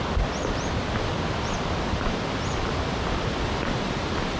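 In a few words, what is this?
forest ambience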